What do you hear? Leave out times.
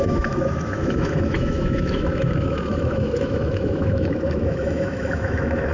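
Underwater sound picked up by a diver's camera: a loud low rumbling wash of water and exhaled regulator bubbles.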